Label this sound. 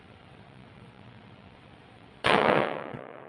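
gunshot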